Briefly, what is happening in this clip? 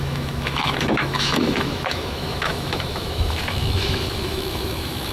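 Cab door of a 1993 Toyota Dyna fire truck being unlatched and swung open.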